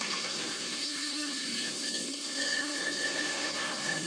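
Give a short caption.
Rotary tool (Dremel) with a sanding drum running at high speed and grinding rust off the steel handles of old pliers: a steady high-pitched whine with the rasp of abrasive on metal.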